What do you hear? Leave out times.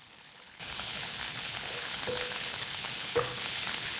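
Raw shrimp sizzling as they fry in hot oil in a non-stick frying pan. A spatula knocks and scrapes in the pan a few times as the shrimp are stirred.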